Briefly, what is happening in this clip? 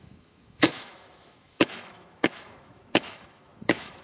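Firework cake (barrage) firing: a hiss.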